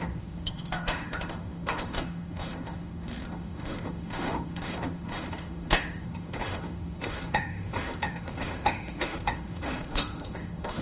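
Socket ratchet clicking in short irregular runs as nuts are snugged up on a steel push frame and hitch, with a sharp metal clack about five and a half seconds in. A steady low hum runs underneath.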